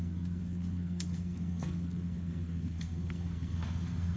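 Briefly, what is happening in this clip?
A steady low rumble, with a few short, sharp clicks and snaps scattered through it.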